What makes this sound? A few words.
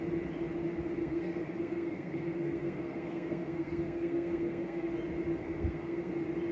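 machine hum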